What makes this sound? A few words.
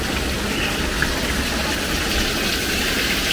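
water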